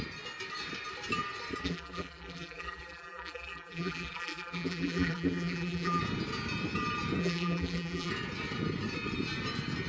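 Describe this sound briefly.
Many cowbells on grazing cattle ringing continuously, a jangle of overlapping bell tones.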